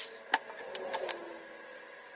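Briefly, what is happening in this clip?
Angle grinder with a 120-grit flap disc grinding a steel forestry-mulcher tooth held in a vise.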